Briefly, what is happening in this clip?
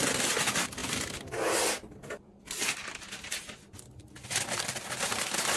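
Plastic and foil freezer bags being handled, a crinkling rustle that comes and goes.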